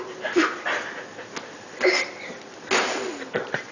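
A child's feet stamping and thumping on a hard floor, about six irregular stomps.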